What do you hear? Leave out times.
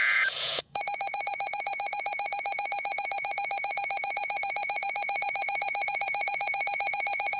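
Midland handheld NOAA weather radio sounding an Emergency Alert System activation for a test tornado warning. First come screechy SAME header data bursts.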